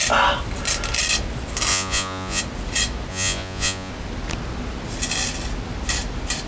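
Chef's Foundry P600 ceramic chef knife scraping dry beard whiskers in short strokes, each one a brief rough scratch, coming irregularly and more often in the first half. The blade is cutting the hair but pulling at it.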